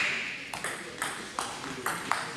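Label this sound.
table tennis ball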